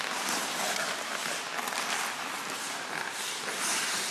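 Hockey skate blades scraping and carving on the ice as players cut on their inside edges, with a few sharp clicks of stick blades on pucks.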